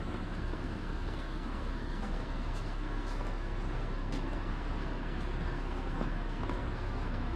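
Steady road traffic noise from cars on the street alongside, with a few faint ticks over it.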